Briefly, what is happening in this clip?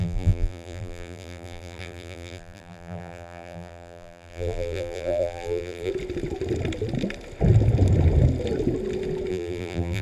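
Underwater water noise picked up by a submerged camera: a steady low rush and hiss.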